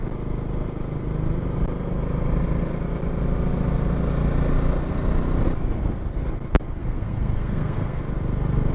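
Bajaj Dominar 400 motorcycle's single-cylinder engine running under way. The engine note shifts about six seconds in, with one sharp click a moment later.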